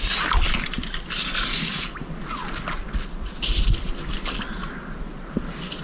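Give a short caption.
Fly casting: several soft swishes and rustles as fly line is stripped from the reel and whipped back and forth through the air.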